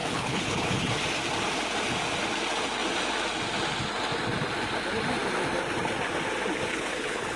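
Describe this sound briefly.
Steady rush of water gushing from a dam wall's outlet pipe and splashing into the pool below.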